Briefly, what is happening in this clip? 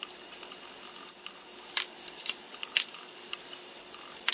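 Small screwdriver prying and picking inside a backup camera's casing to free the glued lens unit: irregular small clicks and scrapes, with a faint steady hum underneath.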